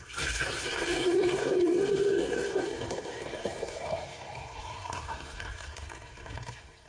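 Cucumber, ginger and lime juice poured in a steady stream into a glass jug, splashing and gurgling, the pitch rising as the jug fills. It tapers off near the end.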